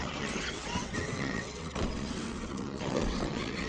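Traxxas electric RC monster truck driving fast over dirt, its brushless motor whining in short rising and falling glides.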